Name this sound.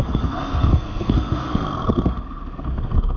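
dirt bike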